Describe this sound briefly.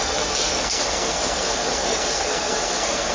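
CK124 steam locomotive moving slowly.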